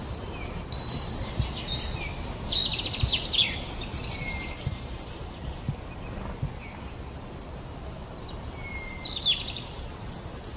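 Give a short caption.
A small songbird singing short, high, warbling phrases in bursts.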